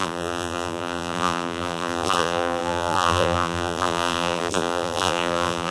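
Hands crumbling and squeezing wet cement and sand in a basin of water: faint crunching and squishing, with a few sharp clicks, the loudest about two seconds in.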